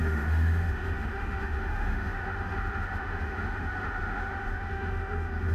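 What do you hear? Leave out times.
Rotax Max 125cc two-stroke kart engine heard from on board at racing speed, its pitch rising on the straights and falling off into the corners. Heavy uneven low rumble, like wind buffeting the microphone, comes and goes throughout.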